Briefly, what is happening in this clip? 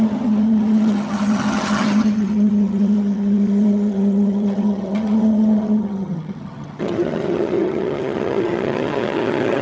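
Lamborghini Aventador SV's V12 engine running at steady low revs as the car crawls along the street.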